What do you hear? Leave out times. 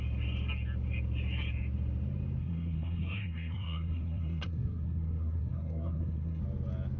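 Nissan Patrol Y62's V8 and drivetrain droning inside the cabin while driving, a steady low hum.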